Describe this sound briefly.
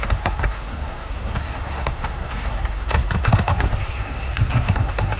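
Typing on a computer keyboard: irregular bursts of keystrokes with short pauses between them, over a steady low hum.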